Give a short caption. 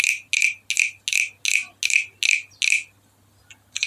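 A small wooden croaking frog (frog guiro) played by scraping its stick along the ridged back.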